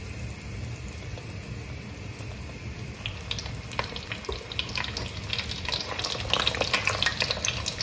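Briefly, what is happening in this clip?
Breaded mozzarella onion rings deep-frying in hot oil.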